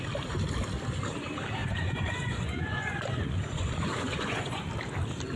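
Shallow water lapping and splashing at the shoreline, with wind rumbling on the microphone and faint distant voices.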